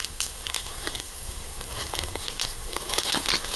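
Clear plastic packaging bag around a squishy toy crinkling in the hands as it is held and shifted, in scattered, irregular crackles.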